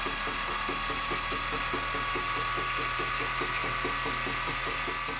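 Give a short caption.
Small electric motor of a walking-cube robot running steadily on a bench power supply under a heat test.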